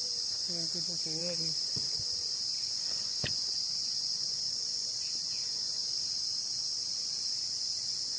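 A steady, high-pitched chorus of insects from the reedbed, a constant shrill drone with no break. A faint wavering call comes through about a second in, and there is a single click a little after three seconds.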